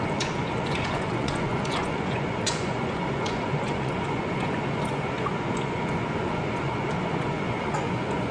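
Wooden spoon stirring penne and sausage in water in a pot: soft wet scraping with a few light clicks, over a steady even noise.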